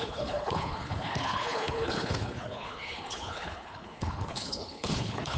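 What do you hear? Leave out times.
Indoor volleyball rally: the ball is struck and hits the floor several times, each a sharp knock echoing in a large gym hall, among players' calls.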